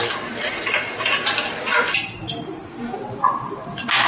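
Metal clicks and ticks from a T-handle Allen wrench loosening the hex bolts on a scroll pump's finned metal outboard housing: a run of light uneven ticks for about two seconds, then a pause and a few sharper clicks near the end.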